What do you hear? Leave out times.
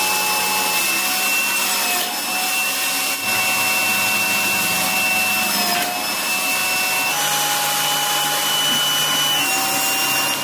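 Table saw running with a high motor whine, its pitch sagging briefly now and then as wooden strips are cut.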